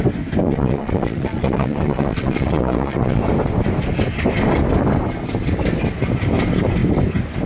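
An express train of passenger coaches, hauled by a WDM3A diesel locomotive, rolling past through a junction. The wheels clatter irregularly over rail joints and points under a steady low rumble.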